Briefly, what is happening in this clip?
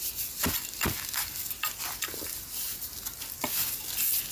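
A metal digging tool striking hard, dry, stony soil in a handful of separate sharp chops, with light scraping and crumbling of earth between them.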